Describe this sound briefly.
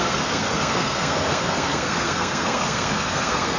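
Small waterfall cascading over rocks: a steady rush of falling water.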